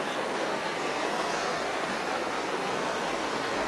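River water rushing, a steady even noise of flowing water.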